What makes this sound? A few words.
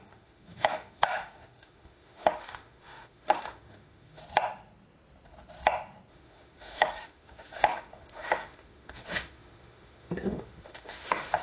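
kitchen knife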